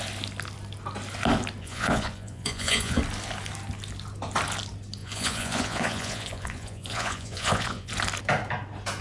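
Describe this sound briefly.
Kitchen utensils and dishes clinking and knocking irregularly, with stretches of scraping between.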